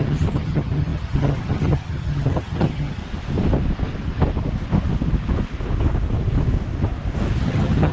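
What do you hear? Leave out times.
Sea waves breaking and washing over rocks, with heavy wind buffeting the microphone.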